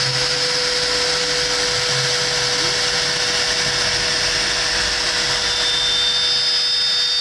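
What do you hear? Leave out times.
CNC router spindle finishing its spin-down and falling quiet.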